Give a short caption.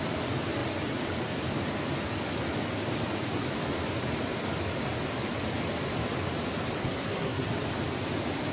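Waterfall: water rushing and splashing over rocks in a steady, unbroken rush of noise.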